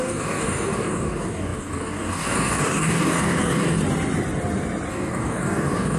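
Natural-gas front-loader garbage truck's engine running as the truck pulls away, growing louder about two seconds in.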